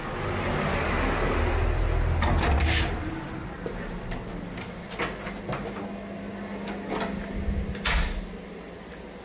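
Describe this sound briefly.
Wooden apartment front door being unlocked and opened.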